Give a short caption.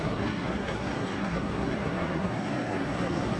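Hitachi ZAXIS 210LC tracked excavator running steadily, its diesel engine and hydraulics working the demolition attachment, with a few knocks from the attachment and debris.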